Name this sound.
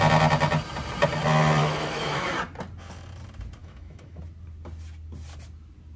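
cordless drill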